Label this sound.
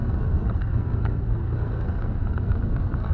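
car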